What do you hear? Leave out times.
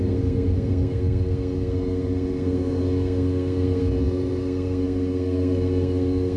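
Boeing 717's rear-mounted Rolls-Royce BR715 turbofan engines at takeoff power, heard from the cabin beside the engine through the takeoff roll, liftoff and climb-out. It is a steady, loud drone, with a low rumble under several held tones.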